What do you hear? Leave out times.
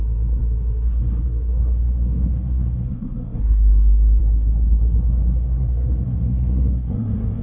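Heavy truck's diesel engine heard from inside the cab, a deep, loud, steady rumble.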